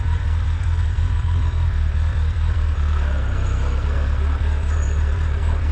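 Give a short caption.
Honda X4's inline-four engine running at low speed, a steady low rumble as the motorcycle rolls slowly along.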